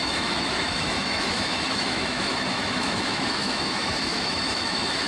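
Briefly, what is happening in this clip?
PKP Intercity ED250 Pendolino electric multiple unit rolling slowly past along the platform: a steady rolling rumble from its wheels on the rails, with a steady high whine over it.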